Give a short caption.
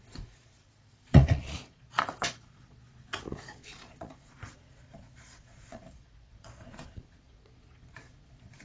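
White card being handled, folded and pressed together during gluing: scattered light rustles and crinkles of paper.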